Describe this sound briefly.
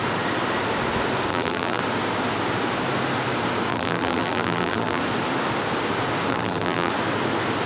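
Steady, unchanging background hiss with no other sound.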